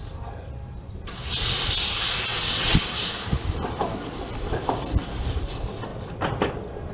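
Narrow-gauge steam locomotive letting off a loud hiss of steam for about two seconds, followed by a few scattered knocks and clanks as it moves slowly.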